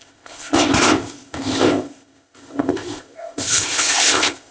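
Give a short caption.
Handling noise from computer parts and a steel PC case on a wooden table: irregular clicks, knocks and scrapes.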